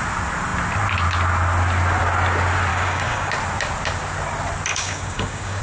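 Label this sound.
machine vise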